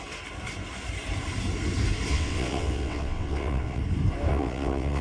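A multi-storey concrete building toppling over after its ground-floor columns have been knocked out: a low rumble that swells from about one and a half seconds in and is loudest near the end, with wind buffeting the microphone.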